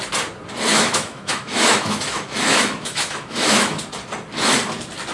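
Soft rubbing and rustling: a run of short, noisy swells about one a second.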